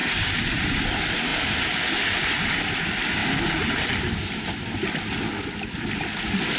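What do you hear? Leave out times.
Small sea waves washing up on a sandy, pebbly shore.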